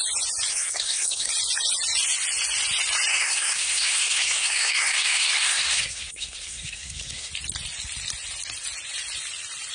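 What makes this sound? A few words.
frying food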